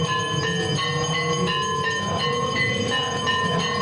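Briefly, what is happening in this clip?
Temple bells ringing continuously for aarti, several metallic tones held steady without a break over a dense low rumble.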